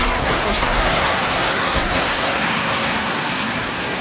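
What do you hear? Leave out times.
Motorboat running fast close to the bank.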